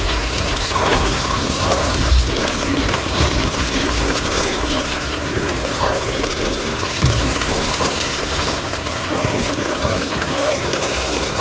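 Breaded swai fish fillets deep-frying in a skillet of hot oil: a steady bubbling sizzle with fine crackles.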